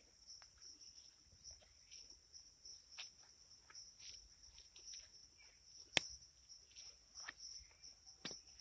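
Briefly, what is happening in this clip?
Steady high-pitched chorus of crickets or similar insects, with soft scattered scuffs of footsteps on soil.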